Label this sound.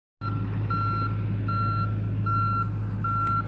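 backup alarm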